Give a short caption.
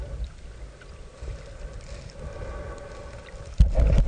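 Muffled underwater sound picked up by a camera held below the surface while snorkeling.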